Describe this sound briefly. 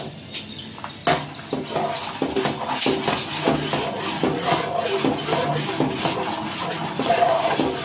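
Steel slotted ladle stirring a thick milk and wheat-flour mixture in a kadai, with continuous clinking and scraping against the pan and a few sharper knocks.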